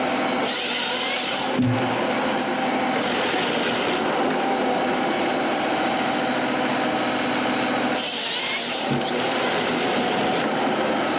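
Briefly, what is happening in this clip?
Forestry harvester running steadily under load, its engine and hydraulics holding a constant hum as the head feeds a conifer trunk through.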